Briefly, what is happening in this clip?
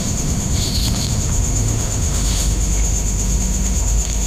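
A kitten eating cooked rice close to the microphone.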